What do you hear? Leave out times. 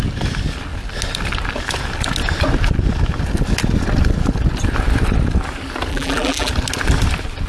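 Santa Cruz Megatower mountain bike descending a stony dirt trail at speed: the tyres rumble over the ground and wind rushes across the microphone, with many sharp, irregular clicks and rattles from the bike and loose stones.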